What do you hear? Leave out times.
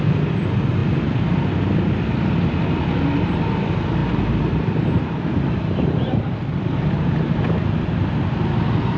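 A motorbike riding through busy street traffic: steady engine and road noise from the bike and from the motorbikes and trucks around it.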